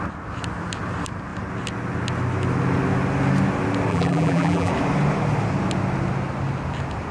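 Street traffic: a passing vehicle's engine hum rises over steady road noise, loudest around the middle, then fades, with a few faint clicks.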